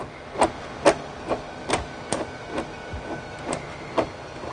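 A hand lever rivet nut tool clicking at a rivet nut just set in the plastic underbody, a steady series of sharp clicks about two a second.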